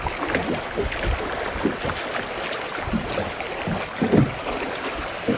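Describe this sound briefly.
Small waves lapping and slapping irregularly against the hull of a bass boat.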